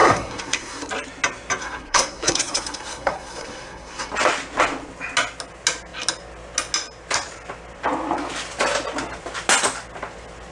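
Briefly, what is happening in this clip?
Adjustable wrenches clicking and clanking on a piece of flat bar stock clamped in a steel bench vise as it is levered over toward a right-angle bend.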